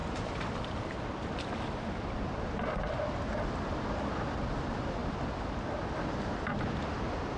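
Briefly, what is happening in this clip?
Steady rushing noise of water and wind on the microphone.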